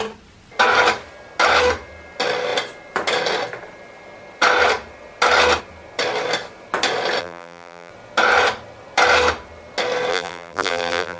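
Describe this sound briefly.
Two stepper motors turning the plastic diaphragms of a 3D-printed shuttlecock dispenser open and shut in turn.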